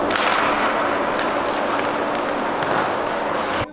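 On-ice sound of an ice hockey game: a steady hiss of skate blades on the ice with sharp knocks of sticks and puck, over a constant low hum. It cuts off abruptly just before the end.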